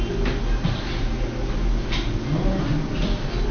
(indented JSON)
{
  "title": "cologne, deutz, bruegelmannstr, autovermietung",
  "date": "2008-12-30 14:18:00",
  "description": "im büro einer autovermietung, morgens\nsoundmap nrw: social ambiences/ listen to the people - in & outdoor nearfield recordings",
  "latitude": "50.94",
  "longitude": "6.99",
  "altitude": "48",
  "timezone": "Europe/Berlin"
}